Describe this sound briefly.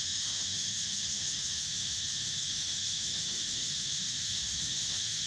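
Steady, loud, high-pitched insect chorus droning without a break over a low steady hum.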